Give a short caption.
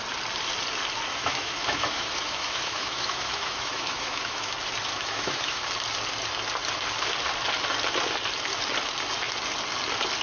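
Blended dried-chilli paste frying in hot oil in a wok.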